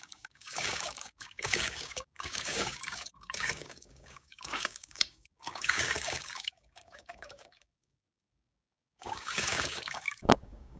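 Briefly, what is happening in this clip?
Slime pressed, squeezed and poked by hand, including clear slime worked under water: wet squelching with irregular sticky pops and clicks.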